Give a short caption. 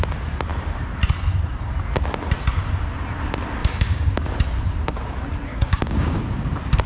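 Aerial fireworks display.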